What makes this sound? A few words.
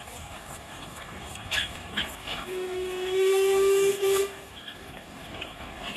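steam whistle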